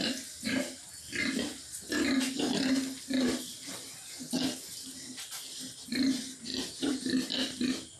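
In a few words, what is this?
pig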